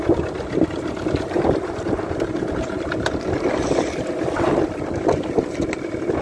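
Steady noise of choppy water slapping against the hull of a small fishing boat, with a few light knocks.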